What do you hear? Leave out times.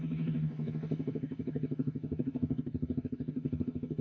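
Honda CBR150R's single-cylinder four-stroke engine breathing through a PDK aftermarket exhaust.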